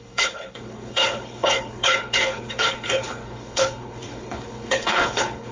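A spatula clinking and scraping against a frying pan and a plate as scrambled eggs are served out: about a dozen sharp, short-ringing clinks in an uneven run, the loudest just after four and a half seconds in.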